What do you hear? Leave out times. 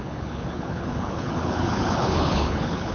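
Vintage Lisbon tram passing close by, its motor whine rising as its wheels roll on the rails, amid street traffic.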